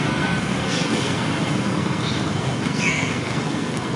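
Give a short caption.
Outdoor ambience: a steady low rumble with a few short, high calls that swoop down in pitch.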